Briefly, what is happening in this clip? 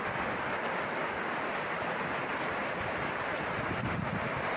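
Swift river current rushing: a steady, loud wash of water noise.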